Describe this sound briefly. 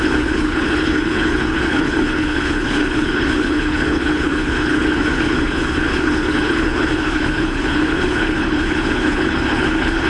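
Light aircraft's piston engine and propeller running steadily in cruise flight, heard from a camera mounted outside on the airframe.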